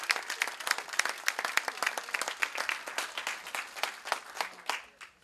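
A roomful of seated dinner guests applauding, the clapping thinning out and dying away near the end.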